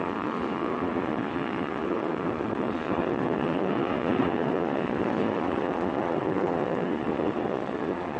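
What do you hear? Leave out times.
Boeing 777-200ER's GE90-94B turbofan engines running at taxi power.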